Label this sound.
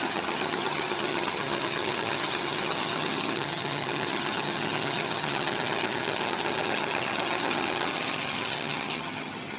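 tractor engine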